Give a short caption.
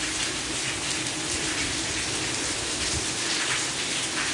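Heavy rain falling steadily: a dense, even hiss full of sharp drop and splash ticks.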